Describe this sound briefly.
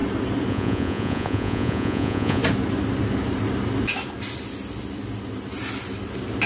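Sauce sizzling and bubbling in a wok while a spatula stirs strips of red bell pepper, with scattered clinks and scrapes of the spatula against the wok over a steady low hum.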